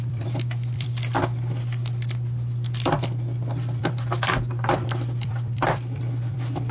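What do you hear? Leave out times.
Scattered light clicks, taps and rustles of a cable being coiled around a plastic game controller carrying a metal phone-mount plate as it is handled and turned, over a steady low hum.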